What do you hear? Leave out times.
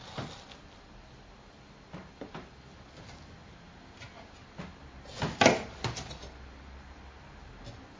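Large kitchen knife cutting a seedless watermelon on a stainless steel tray.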